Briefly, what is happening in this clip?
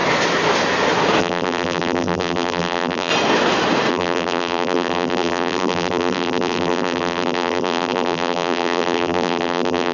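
Stainless-steel Budd-Mafersa passenger car rolling along the track, heard from an open window. The wheels on the rails make a steady rush, with a few sharp clicks scattered through it.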